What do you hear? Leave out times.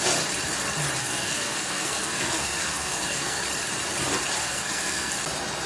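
A few faint taps of a kitchen knife on a wooden cutting board over a steady background hiss.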